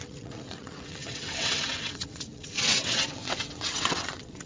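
Rustling and small clicks of hands working on wiring under a van, with a stronger stretch of rustling between about one and a half and three seconds in and sharper clicks near the end.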